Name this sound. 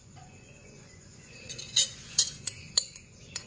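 rooster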